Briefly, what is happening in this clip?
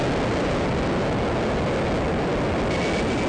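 Heavy wind noise rushing over the microphone of an onboard camera on a Lightning electric race motorcycle at speed.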